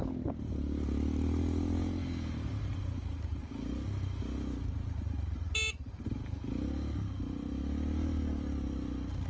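Honda XR125 single-cylinder four-stroke motorcycle engine running on a dirt trail, its engine speed rising and falling. A single short, sharp high-pitched sound about five and a half seconds in.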